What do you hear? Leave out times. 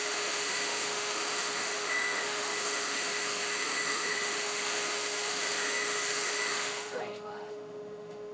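Handheld hair dryer running steadily on high, a loud rush of air with a constant whine, blowing on wet hair.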